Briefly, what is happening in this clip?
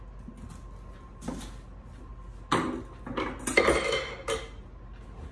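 A chef's knife slicing an onion on a wooden cutting board.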